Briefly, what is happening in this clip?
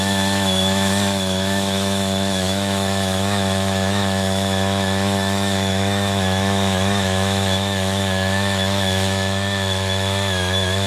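CY80 foldable mini tiller's small engine running steadily while the tiller cuts a furrow through hard, uncultivated soil.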